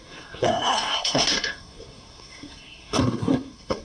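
Kitchen utensils clinking and clattering in two bursts, about a second in and again around three seconds, as a metal spoon and plastic spice containers are handled, with a single click near the end.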